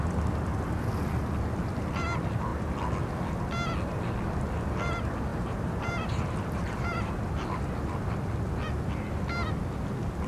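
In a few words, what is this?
flamingo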